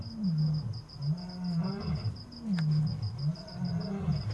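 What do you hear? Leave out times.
Lion roaring.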